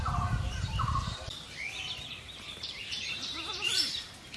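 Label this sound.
chicken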